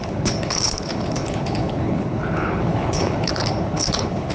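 Poker chips clicking against one another as a player handles a stack of chips at the table: irregular sharp clicks in small clusters.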